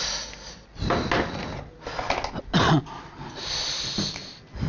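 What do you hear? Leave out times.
A person breathing and sniffing close to a head-worn microphone, in a string of short, irregular noises.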